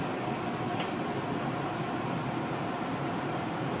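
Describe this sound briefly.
Steady background hum and hiss of a room's ventilation.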